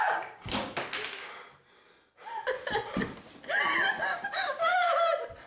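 A violent struggle between two people: two sharp impacts about a second in, then strained gasps and cries as they grapple.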